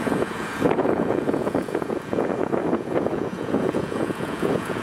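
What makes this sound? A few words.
fire hose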